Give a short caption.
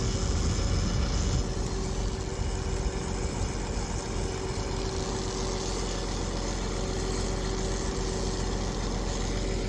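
Vehicle engines running steadily.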